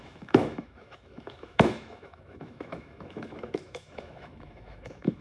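Small cardboard box being opened by hand on a stainless steel table: a few sharp cardboard snaps and knocks, the loudest nearly two seconds in, amid a run of small crackles and rustles.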